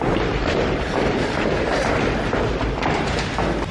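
Footsteps of a person walking at a steady pace, about two steps a second.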